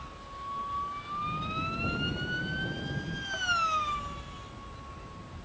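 Radio-controlled model airplane's electric motor and propeller whining in flight, the pitch rising slowly, dropping sharply about three seconds in, then rising again near the end.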